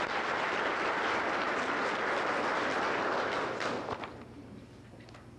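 Audience applauding, holding strong for about four seconds before dying away.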